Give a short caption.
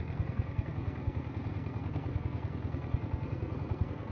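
Engine-driven rice threshing machine running steadily. A small engine chugs evenly and fast, with the threshing drum clattering as rice sheaves are fed into it.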